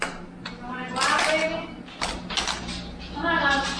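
A stack of Pokémon trading cards being scooped up and handled, the stiff cards giving a few crisp clicks and slaps against each other and the table.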